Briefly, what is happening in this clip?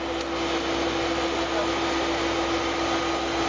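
Steady cockpit noise of a Learjet 60 in descent: the rush of airflow and the hum of its twin Pratt & Whitney PW305A turbofans.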